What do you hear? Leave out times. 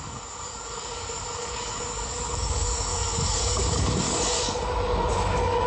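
A train passing close by.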